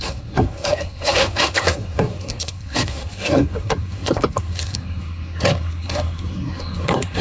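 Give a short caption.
Scattered clicks, knocks and scrapes of a pry tool and fingers working the mirror glass loose from a plastic truck side-mirror housing.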